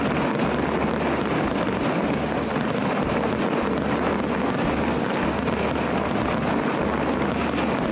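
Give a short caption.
Fireworks finale barrage heard from a distance.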